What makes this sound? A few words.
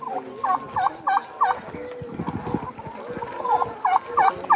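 turkey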